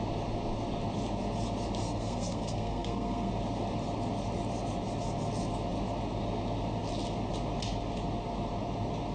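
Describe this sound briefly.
A long kitchen knife slicing and scraping through the fat and meat of a whole beef sirloin on a plastic cutting board, in clusters of short rubbing strokes. A steady background hum runs underneath.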